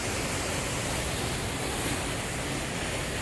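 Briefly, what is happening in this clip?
Whitewater waterfall and rapids rushing over rock: a loud, steady rush of water.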